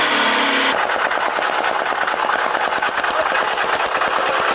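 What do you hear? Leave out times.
Dump truck's diesel engine running.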